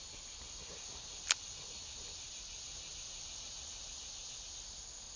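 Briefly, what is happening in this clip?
Steady chorus of insects, an even high-pitched buzz that holds throughout, over a low rumble.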